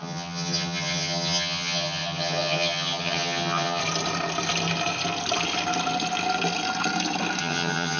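Water poured from a plastic pitcher into the filler neck of an HHO generator's reservoir. It starts about half a second in and pours steadily, with a tone that rises slowly as the reservoir fills.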